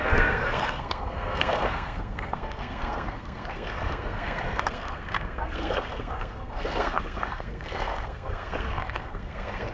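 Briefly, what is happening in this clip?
Small waves lapping at a gravel shoreline, with gusts of wind on the microphone and scattered clicks and knocks of handling.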